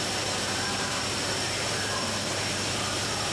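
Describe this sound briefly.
Automatic bucket-filling machine running water into a rack of plastic flower buckets at once: a steady rushing of water with a constant low hum and a thin high tone.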